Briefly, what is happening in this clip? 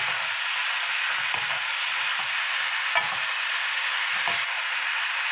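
Boiled pork skin, onion and green onion stir-frying in a frying pan: a steady sizzle, with irregular scrapes and knocks of wooden spatulas tossing the food against the pan.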